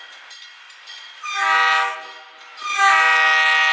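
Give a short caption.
MBTA commuter rail cab-car air horns sounding a multi-note chord.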